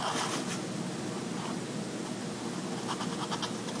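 Scratching and rustling on a cardboard box as a cat paws at a toy mouse held at the box's edge: a short burst of scratches near the start, then a few light scratches about three seconds in.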